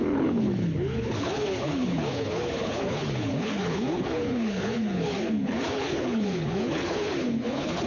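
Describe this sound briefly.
A vehicle engine being revved over and over.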